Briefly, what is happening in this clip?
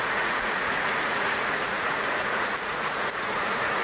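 Heavy rain falling steadily, an even hiss of the downpour on the street and nearby surfaces.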